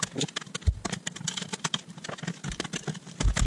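Bark and dried mud being scrubbed and scraped by hand off a tree root held in a lathe, with a wire brush and a flat steel blade: irregular scratching and clicking, with a couple of dull knocks, the loudest near the end, over a low steady hum.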